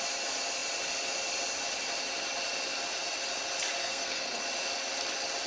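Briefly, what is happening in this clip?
Doosan CNC lathe running with its spindle turning while the turning tool is fed slowly along the workpiece's outer diameter by the manual handwheel: a steady hiss with several high steady whining tones. This is the skim cut on the outer diameter used to touch off the tool for its offset setting.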